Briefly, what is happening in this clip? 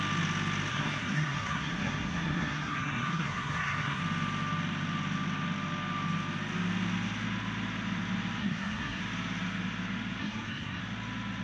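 Kioti 4010H compact tractor's diesel engine running under load as it drags a log, with a steady high whine over the engine note.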